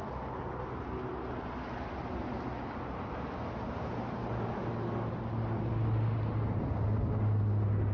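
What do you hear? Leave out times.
De Havilland Canada Dash 8-400 (Q400) turboprop flying low overhead, its propellers giving a steady low hum.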